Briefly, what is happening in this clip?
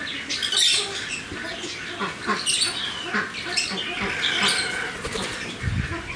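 Pet parrots (macaws and conures) squawking and screeching in short, repeated calls, with wing flapping as a blue-and-gold macaw flutters on a perch.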